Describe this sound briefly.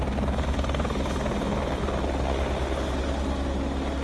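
Helicopter's turbine and rotor running close by with a steady, fast beating, as it lifts off from the ground.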